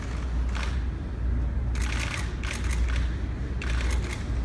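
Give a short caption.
Press photographers' camera shutters clicking in quick bursts of several clicks at a time, over a low steady hum.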